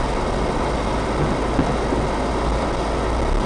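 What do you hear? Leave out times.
Engine and running noise of an autocross car heard from inside its cabin, loud and constant.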